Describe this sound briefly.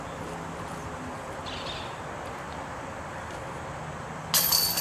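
A putted disc golf disc striking the metal chains of a disc golf basket.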